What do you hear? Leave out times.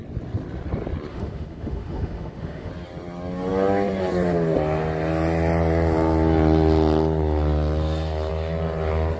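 500cc dirt-track motorcycle lapping an oval.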